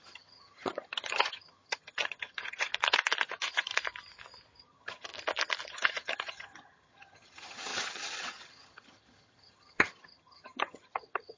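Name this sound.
food preparation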